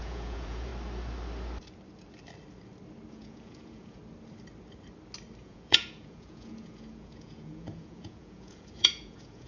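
Spoon and chopsticks clinking against a plate while picking grilled ribbon fish off the bone: a few sharp clinks, the loudest about five and a half seconds in and two more near the end. A low steady hum cuts off about one and a half seconds in.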